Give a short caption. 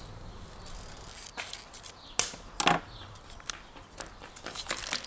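Plastic sauce sachet being handled, torn open and squeezed.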